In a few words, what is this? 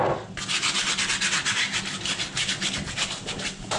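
hands rubbing herbs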